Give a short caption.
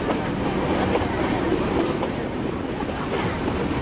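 Nilgiri Mountain Railway metre-gauge passenger coaches running along the track, heard from an open coach window: a steady rumble of wheels on rails with faint scattered clicks.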